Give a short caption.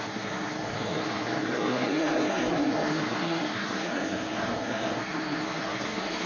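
A pack of racing saloon cars running through a corner, several engine notes overlapping and rising and falling in pitch.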